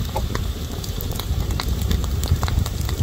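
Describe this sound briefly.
Wood bonfire crackling faintly: scattered single sharp pops over a low steady rumble.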